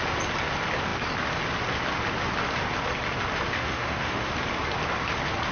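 Dense, steady pattering of a large mixed flock of waterbirds flapping low over the water, taking off and landing.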